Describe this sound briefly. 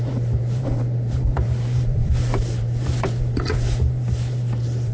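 Quilt fabric rustling and shifting under the foot of a domestic quilting sewing machine, with scattered irregular clicks over a steady low hum.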